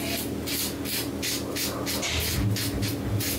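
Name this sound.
safety razor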